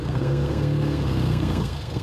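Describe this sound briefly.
A 1965 BSA Lightning 650's parallel-twin engine running, its revs rising and falling.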